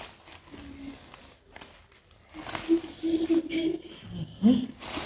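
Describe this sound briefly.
Plastic packaging crinkling and rustling in irregular bursts as a wrapped kids' protective gear set is handled.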